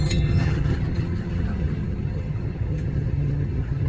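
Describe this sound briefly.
City bus in motion: a steady low rumble of engine and road that swells and eases with the traffic.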